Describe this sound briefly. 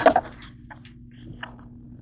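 Irregular knocks and clatter of cookware and utensils being handled at a stove.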